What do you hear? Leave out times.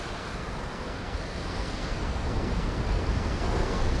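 Sea waves breaking and washing on the beach, with wind buffeting the microphone as a heavy low rumble.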